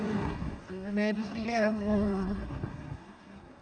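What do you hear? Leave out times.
A mass of honey bees buzzing, with single bees flying close by so that the hum bends up and down in pitch.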